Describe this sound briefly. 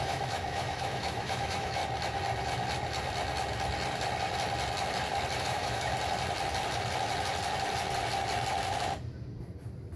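Electric drive motor and propeller running gear of a radio-controlled model ship running steadily with a high whine.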